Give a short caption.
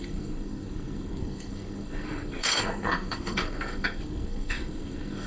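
Kitchen utensils clinking against dishes.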